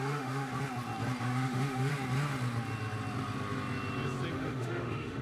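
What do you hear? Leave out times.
Ski-Doo Summit 850 turbo snowmobile's two-stroke twin engine running on its first start after the broken exhaust was welded up, idling with the revs rising and falling.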